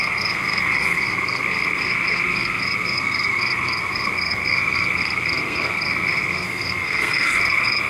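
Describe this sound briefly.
Steady night chorus of calling frogs.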